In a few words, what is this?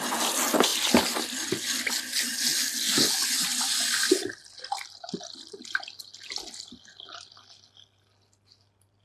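hand claps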